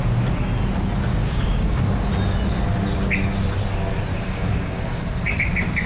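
Steady, high-pitched insect chorus with an unbroken shrill drone, and a brief run of quick high chirps near the end.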